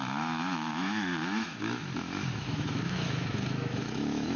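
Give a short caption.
Enduro motorcycles ridden hard on a dirt special test, engines revving up and down through the gears as they pass, several bikes in turn.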